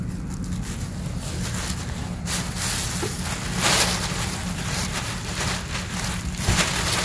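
Rustling and crinkling as a large kite's sail and the dry leaves beneath it are handled and the kite is lifted upright, with the loudest rustle about three and a half seconds in, over a steady low rumble.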